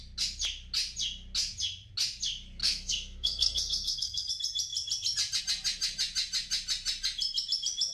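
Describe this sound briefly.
Long-tailed shrike singing.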